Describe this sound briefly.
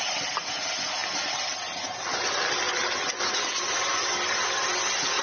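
Automatic aerosol-cap assembly machine running: a steady hiss, typical of its pneumatic air lines and cylinders, with a few faint mechanical clicks.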